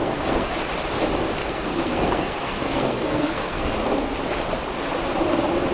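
A Tornado racing catamaran sailing at speed: water rushing along the hulls and wind over the microphone, steady throughout, with a faint wavering hum underneath.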